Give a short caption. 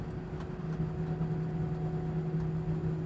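Airliner cabin noise while taxiing: the jet engines' steady drone heard from inside the cabin, a low hum with a fainter higher tone over it.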